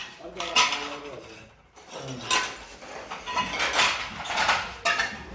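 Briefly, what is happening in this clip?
Broken ceramic tile pieces clinking and clattering against one another and the floor as they are handled and set by hand, in an irregular string of sharp clinks.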